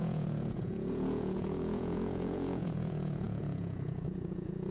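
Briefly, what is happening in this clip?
Monkey bike's small engine running under way, its pitch climbing and falling several times as the throttle is opened and eased off.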